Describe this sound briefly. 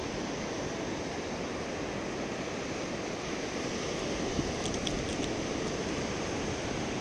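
Small sea waves breaking and washing up a sandy beach: a steady rushing surf.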